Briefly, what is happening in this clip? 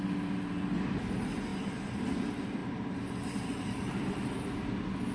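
Metal lathe running and facing the cast-iron friction face of a clutch pressure plate: a steady machine hum under a hissing cut.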